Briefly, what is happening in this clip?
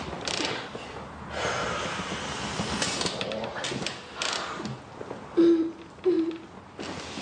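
Hands rubbing and pressing into a bare back during deep-tissue massage, with irregular rustling throughout. Short murmured vocal sounds break in.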